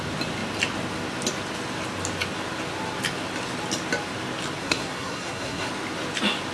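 Metal spoon and fork clinking and scraping on a plate while cutting into food: light, irregular clicks, one or two a second.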